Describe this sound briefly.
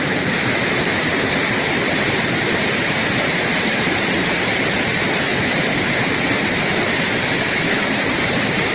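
Steady, even rush of water from a waterfall and stream, with rain falling on the water.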